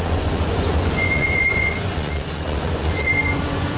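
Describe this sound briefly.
Toy train running on its small-gauge track with a steady low rumble, its wheels squealing high-pitched several times, each briefly, as it rounds a curve.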